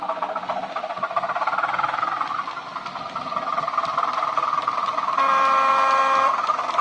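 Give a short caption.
Class 205 'Thumper' diesel multiple unit sound from a Legomanbiffo DCC sound decoder, played through the small speaker of a Bachmann OO gauge model. The engine runs steadily and grows louder as the unit approaches.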